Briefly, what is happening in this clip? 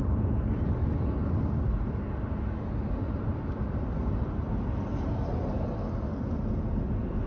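Road noise inside a moving car's cabin: a steady low rumble of tyres and engine.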